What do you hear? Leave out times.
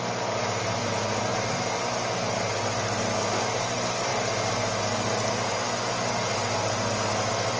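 Small bench belt sander's motor running with a steady hum.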